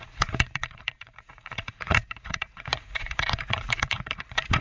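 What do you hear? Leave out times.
Skis scraping and chattering over hard-packed snow on a fast downhill run, a continuous rough hiss broken by many short clattering knocks.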